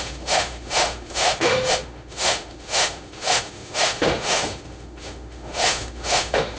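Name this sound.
chickpeas in bowl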